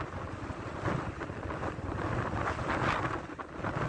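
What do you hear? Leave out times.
Strong, gusty windstorm wind buffeting the microphone: a loud, low rushing rumble that swells and eases with each gust, with a few brief knocks.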